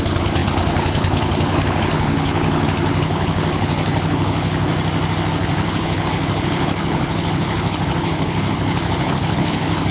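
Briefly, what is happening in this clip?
A straight-piped Generac four-stroke engine on a powered-paraglider trike starts.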